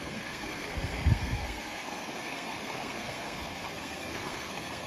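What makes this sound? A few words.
flowing water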